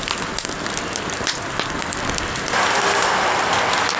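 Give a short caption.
Coconut husks burning, with irregular sharp crackling pops over a steady rushing hiss.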